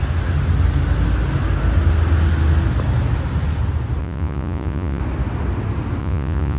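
City street traffic: a steady low rumble of passing cars, swelling a little about one and a half seconds in.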